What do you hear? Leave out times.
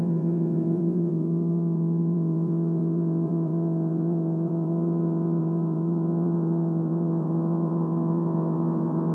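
Gong played in reverse: a steady, dense wash of many overtones over a deep hum, with no strikes heard.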